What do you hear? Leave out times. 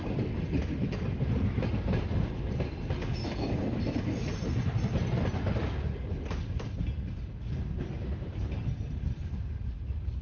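Passenger coaches rolling past at close range, their wheels clattering rhythmically over rail joints.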